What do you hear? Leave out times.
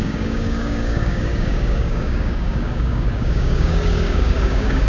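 Busy city-intersection traffic: car, bus and motorcycle engines running and passing.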